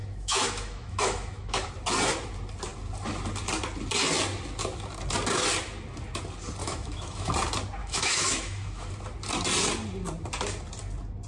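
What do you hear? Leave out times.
Irregular clicks, knocks and rustling of packaged goods being handled and packed into a cardboard box.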